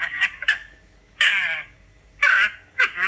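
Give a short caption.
North American porcupine calling.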